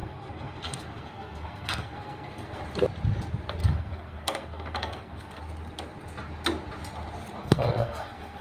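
Irregular small clicks and plastic knocks of wires and plug connectors being handled and pushed onto an air conditioner's indoor-unit control board, over a low steady hum.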